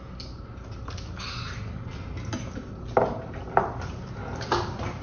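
A handful of short light knocks and clicks, about five in the last three seconds, over a low steady hum.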